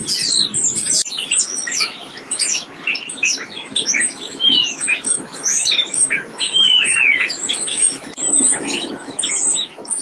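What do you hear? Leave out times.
Small songbirds chirping and twittering, many quick high chirps overlapping in a dense, busy chorus.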